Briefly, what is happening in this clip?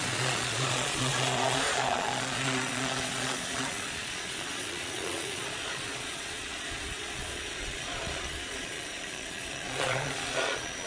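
Ryobi 1600 PSI electric pressure washer running, its motor and pump humming steadily while the water jet sprays against a car's body panels.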